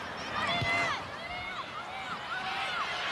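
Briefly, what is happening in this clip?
Distant voices shouting calls across a rugby league field over open stadium noise.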